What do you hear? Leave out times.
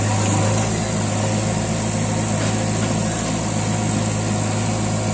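JCB 3DX backhoe loader's four-cylinder diesel engine running at a steady, even pitch while the backhoe arm is worked.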